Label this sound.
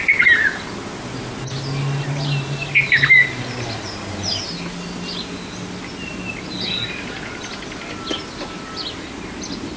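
rooster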